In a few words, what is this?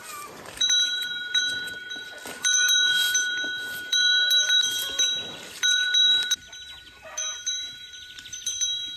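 bell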